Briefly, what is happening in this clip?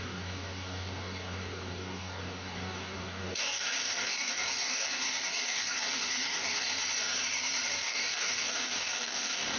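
A turbocharged 1152cc Mini A-series four-cylinder engine running on an engine dyno.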